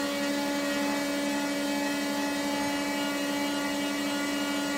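Battery forklift's electric hydraulic pump motor running with a steady, even hum while the lift lever is held and the forks sit stalled at full mast height. The changed note signals that the mast has reached the top of its travel.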